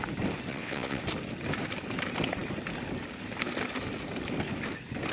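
Mountain bike riding down a dirt forest trail: wind buffeting the microphone over the steady rumble of knobby tyres on dirt, with scattered clicks and rattles from the bike.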